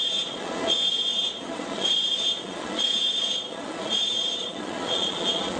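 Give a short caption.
CNC router spindle drilling dowel holes into the spoil board.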